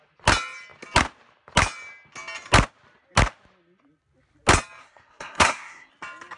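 Handgun shots fired in a string at steel targets, about eleven in all, several followed by the ringing clang of the hit steel; a pause of about a second midway, then three quick shots near the end.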